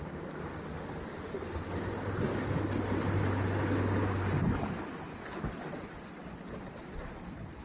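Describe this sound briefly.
Small waves splashing against the jetty's rock boulders, with wind on the microphone and a low steady boat-engine hum behind.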